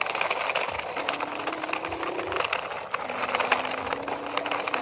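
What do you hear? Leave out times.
Plastic toy dump truck loaded with soil being pushed over gravelly dirt: its plastic wheels roll and grit crunches under them in a steady crackle of many small clicks. Under it runs a faint low hum that slowly slides up and down in pitch.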